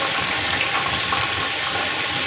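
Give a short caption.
Chicken pieces frying in an iron kadhai.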